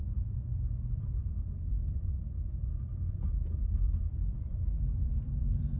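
Low rumble of a car driving slowly on a wet, slushy road, heard from inside the cabin. The engine's low hum eases about half a second in and picks up again near the end, with a few faint ticks.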